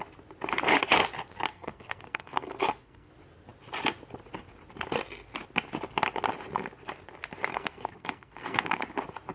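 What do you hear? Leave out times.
Homemade paper blind bag being torn open and crumpled by hand, with paper crinkling and ripping in irregular bursts.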